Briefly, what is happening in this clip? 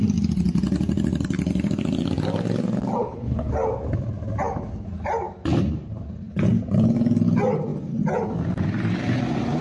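Royal Enfield Super Meteor 650's 648 cc parallel-twin engine running through open exhaust headers with both silencers removed, revved repeatedly so the pitch rises and falls.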